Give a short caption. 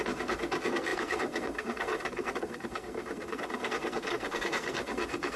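Plastic card scraping rapidly back and forth over hardened burn-in wax filler in a wooden surface, levelling the fill.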